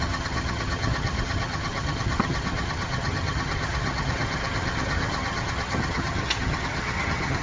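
Reed-switch pulse motor running steadily, its coil pulsing in a rapid, even rhythm as the magnet rotor spins. Two faint clicks come about two seconds in and near the end.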